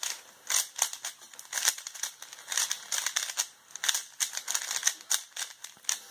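MoYu AoLong v1 3x3 speedcube being turned fast by hand, its plastic layers and M slice clacking in a rapid, irregular run of clicks.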